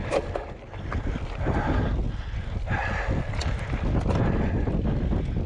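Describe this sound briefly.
Mountain bike riding down a rough trail: wind buffeting the camera microphone over the rumble of tyres on rock, with scattered rattling clicks from the bike.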